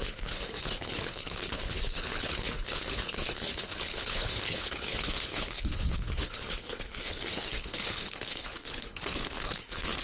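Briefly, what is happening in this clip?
Thin clear plastic bag crinkling and rustling without a break as it is pulled open and worked off a plush pillow by hand, with a few dull handling bumps underneath.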